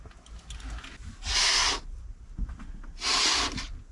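Fabric rustling twice as a blanket is handled and hung over a van's front windows, each swish about half a second long.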